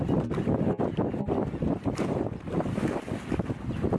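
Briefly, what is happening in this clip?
Strong wind buffeting the microphone over choppy water, with water rushing and splashing.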